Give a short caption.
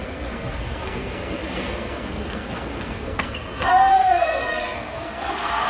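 Voices and calls echoing in a badminton hall, with a few sharp hits from play on the courts.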